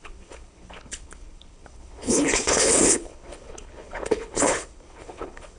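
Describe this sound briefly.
Close-miked mouth sounds of someone chewing a large mouthful of cream-sauce noodle tteokbokki with chopped cheongyang chili: quick wet clicks and smacks throughout.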